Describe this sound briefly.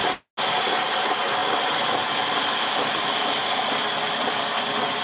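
Vertical frame saw running steadily, its blade cutting through a log with a loud mechanical noise and a high ringing whine.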